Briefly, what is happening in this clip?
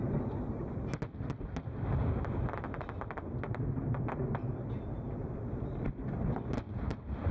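Fireworks display.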